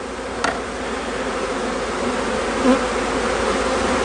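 Honeybees from a newly installed package buzzing steadily over the open top of a Langstroth hive, a low even hum that slowly grows louder. A single sharp click sounds about half a second in.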